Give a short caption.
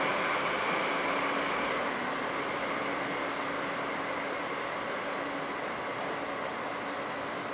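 Diesel-locomotive-hauled train pulling past and away: the diesel engine runs with a steady whine over the rumble, and the sound fades gradually as the train draws off.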